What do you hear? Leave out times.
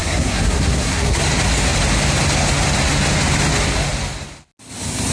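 Street traffic at a roadside bus stop: diesel bus engines running with a steady low rumble, motorbikes passing and background voices.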